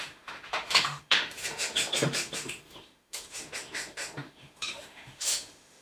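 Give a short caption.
Close eating sounds: lip smacking and sucking at fingers and shells of crab and snails cooked in coconut milk, eaten by hand, with small clicks of shells and dishes.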